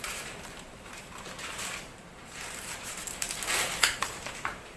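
Scissors cutting a fresh banana leaf, a few short crisp snips among soft leaf rustling; the loudest cut comes about four seconds in.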